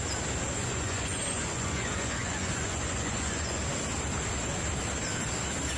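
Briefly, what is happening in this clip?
Steady outdoor ambience: a continuous high-pitched insect drone over a low hiss, with a few faint bird calls.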